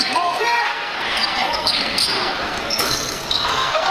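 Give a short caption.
Many overlapping voices of spectators echoing through a gym during a basketball game. A basketball bounces on the hardwood court.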